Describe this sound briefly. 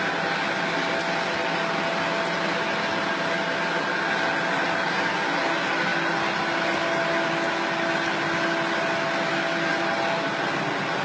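Plastic recycling extruder running with a steady mechanical drone and a few steady whining tones.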